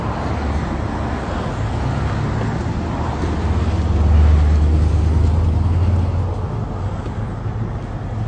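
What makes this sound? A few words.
traffic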